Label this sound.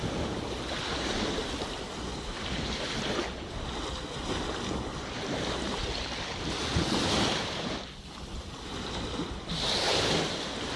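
waves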